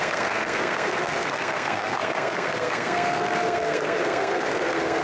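Football crowd applauding, a dense steady clapping with voices mixed in; a long held high note rises above it about three seconds in.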